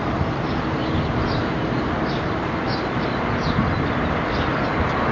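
Distant Airbus A320-232 with IAE V2500 engines on final approach, its jet noise heard as a steady even rumble and hiss. Faint short high chirps repeat throughout.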